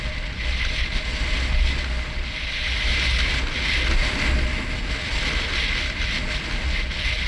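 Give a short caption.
Snowboard sliding and carving down groomed snow: a scraping hiss that swells and fades through the turns, with wind rumbling on the microphone.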